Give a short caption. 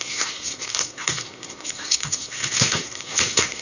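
Plastic pry tool levering a laptop's battery connector plug out of its motherboard socket: a string of small, irregular plastic clicks and scratches.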